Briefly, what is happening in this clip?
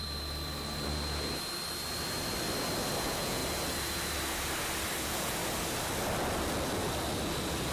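Align T-Rex 700 radio-controlled helicopter in flight, heard from its onboard camera: a steady high whine from the drive and rotor.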